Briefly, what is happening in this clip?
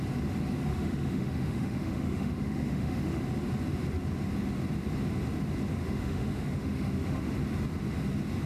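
Cabin sound of a Boeing 737-900 taxiing, its CFM56-7B turbofan engines running at taxi power: a steady low drone with a thin, steady high whine above it.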